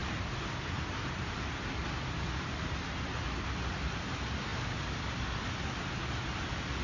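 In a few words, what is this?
noise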